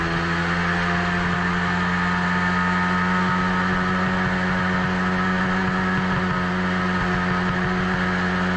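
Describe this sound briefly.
Small youth ATV engine running, heard close up from a camera on the quad.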